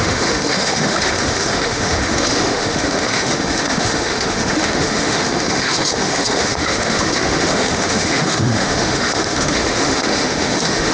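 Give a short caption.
Forest ambience in a pine wood: a steady rustling hiss with many small crackles and ticks throughout.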